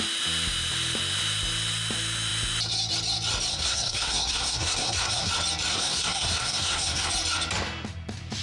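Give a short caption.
Hacksaw cutting metal in repeated back-and-forth strokes, sawing the head off a machine screw clamped in a bench vise.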